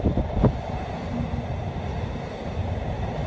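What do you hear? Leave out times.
Container freight train passing.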